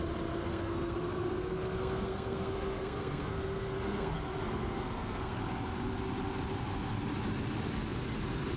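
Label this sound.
train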